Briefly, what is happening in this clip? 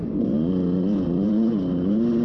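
Dirt bike engine being ridden hard.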